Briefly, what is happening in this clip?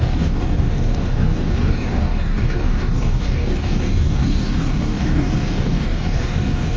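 Steady, loud din of heavy machinery at a truck-trailer dumper for wood chips, with a few faint steady whining tones in it.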